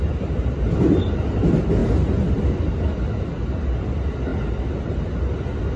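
JR West 225 series electric train running, heard from inside the passenger car: a steady low rumble.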